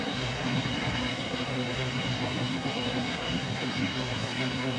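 Container freight train rolling past, its intermodal wagons loaded with shipping containers making a steady wheels-on-rail sound with a steady low hum and faint high tones.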